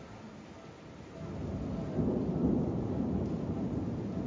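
Thunder rumbling over heavy rain, the roll building about a second in and loudest near the middle.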